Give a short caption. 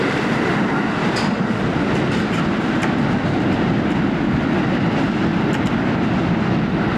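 R160 New York City subway train pulling out of the station: a steady hum and a faintly rising whine as it starts to move, giving way to the continuous noise of its cars and wheels running past on the rails.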